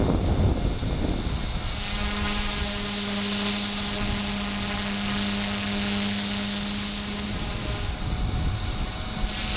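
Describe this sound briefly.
E-flite Blade mCP X micro RC helicopter in flight, heard from a keychain camera strapped to the airframe: its HP05 brushless main motor and dual tail motors give a steady, high-pitched whine over rotor noise, with small changes in pitch.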